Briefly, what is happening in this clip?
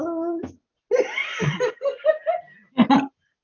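People laughing, with snatches of voice, heard over a video call.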